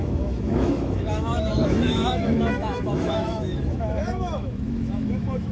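Lamborghini Huracán's V10 running at low revs as the car rolls off, with a steady low engine note under many voices talking.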